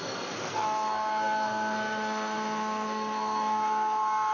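5-axis machining center rough-milling an aluminium 6061 impeller with a 20 mm end mill at 6,200 rpm under flood coolant. A steady hiss of coolant spray and spindle comes first. About a second in, the cutter bites and a steady, several-toned cutting whine sets in, then stops suddenly near the end.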